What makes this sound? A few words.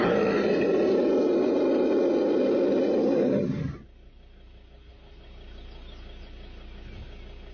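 animal roar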